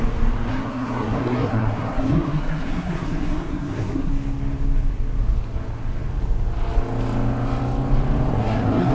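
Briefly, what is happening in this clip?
Racing car engines running hard on a circuit, several cars passing one after another, the pitch rising and stepping down as they accelerate and change gear.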